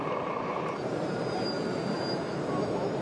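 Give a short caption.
Radio-controlled model tractor's electric motor and gearing whining at one steady pitch over a constant background hall noise.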